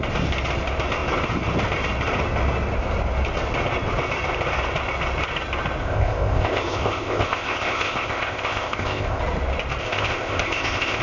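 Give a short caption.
A BNSF freight train passes.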